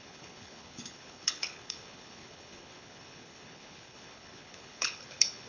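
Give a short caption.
Metal spoon clinking against a small glass bowl.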